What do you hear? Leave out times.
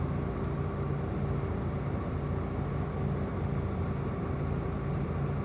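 Mercedes-Benz Tourismo coach on the move, heard from inside the cabin.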